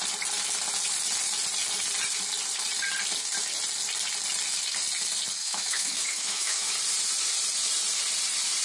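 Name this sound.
frying paste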